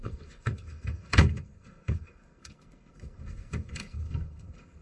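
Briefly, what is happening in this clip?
Scattered clicks, taps and knocks of hands and a tool working wire terminals and connectors on a furnace control board.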